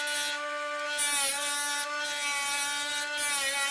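Homemade electric disc sander running with a steady motor whine while a small plywood piece is sanded against the disc. The pitch sags briefly twice, about one and a half seconds in and again near the end, as the wood loads the disc.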